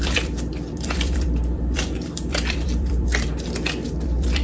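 Gloved hands pressing and rolling a ball of sticky cookie dough: irregular small crackles and clicks from the disposable gloves and dough, over a steady low hum.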